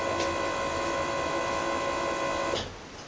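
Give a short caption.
A BMW E36's electric in-tank fuel pump runs steadily with a whine while holding fuel pressure for a pressure test.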